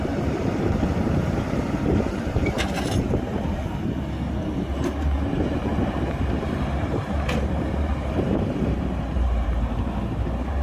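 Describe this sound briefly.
Excavator's diesel engine and hydraulics running while digging and loading dirt, a steady low rumble that grows heavier for long stretches as the machine works under load. Several sharp knocks sound through it.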